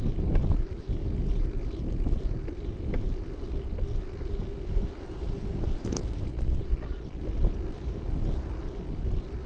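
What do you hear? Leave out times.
Wind buffeting the microphone of a bike-mounted camera while riding along a road: a loud, uneven low rumble over a steady hum, with a few brief knocks.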